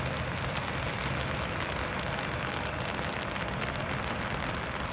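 Steady rain falling, with drops ticking close to the microphone.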